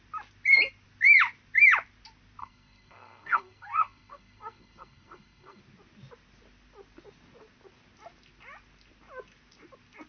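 Newborn Miniature Australian Shepherd puppies squealing: three loud high-pitched squeals in quick succession about half a second in, two softer squeaks a couple of seconds later, then only faint small squeaks.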